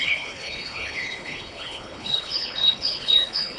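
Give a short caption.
Several birds singing and calling in chorus.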